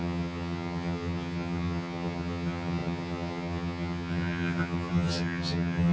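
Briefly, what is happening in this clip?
Steady low background rumble with no distinct events.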